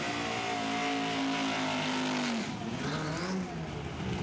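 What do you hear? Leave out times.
Car engine revving hard during a burnout, its pitch climbing and falling again and again, over the hiss and squeal of spinning rear tyres.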